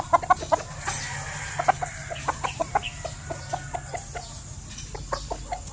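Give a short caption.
Chickens clucking, with runs of quick short clucks and a rooster crowing.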